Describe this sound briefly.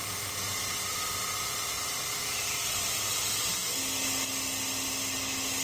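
Miniature Sherline CNC cam grinder's wheel grinding a small steel camshaft lobe under coolant.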